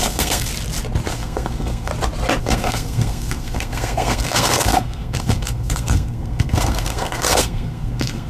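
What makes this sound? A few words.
card pack wrapper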